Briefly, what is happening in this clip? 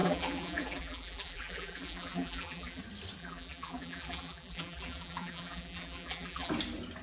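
Kitchen tap water running into a stainless steel sink while dishes are washed.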